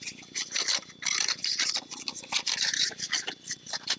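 Sheet of patterned designer paper crinkling and rustling in quick, scratchy crackles as it is folded and creased by hand along its diagonal folds, louder about a second in and again past the middle.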